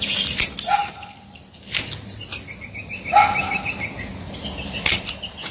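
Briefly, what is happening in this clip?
Hand pruning shears snipping shoots off a yellow apricot (mai vàng) tree: sharp clicks at uneven intervals, about eight in all, each one the blades closing through a twig. Birds chirp in the background between the cuts.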